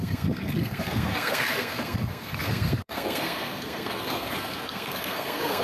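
Sea sounds: waves and wind washing unevenly. The sound cuts out for an instant about three seconds in, then goes on steadier and a little quieter.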